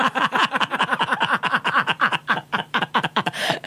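A man laughing heartily: a long unbroken run of quick ha-ha pulses, each falling slightly in pitch.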